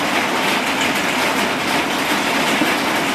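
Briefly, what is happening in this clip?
A steady rushing hiss.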